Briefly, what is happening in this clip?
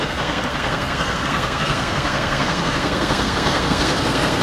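Victorian Railways K-class steam train approaching on the tracks, a steady rumble that grows steadily louder as it nears.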